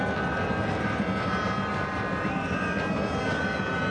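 Steady, loud stadium crowd noise with a deep rumble and a few long held tones rising above it.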